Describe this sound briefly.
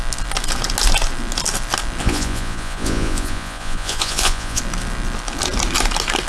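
A Baseball Treasure trading-coin pack being torn open and handled: faint crinkling and tearing of the wrapper.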